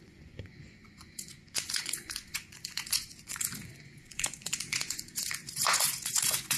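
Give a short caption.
Hands handling coins and a plastic toy coin bank.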